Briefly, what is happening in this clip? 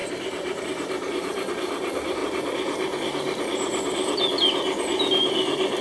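LGB G-scale model train running close by: a steady whirring of its electric motor and gearing with the wheels rubbing on the rails.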